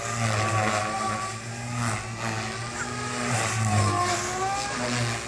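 Goblin 380 electric RC helicopter in flight: the brushless motor's whine and the rotor blades' chop. The pitch rises and falls as the head speed and blade load change with each manoeuvre.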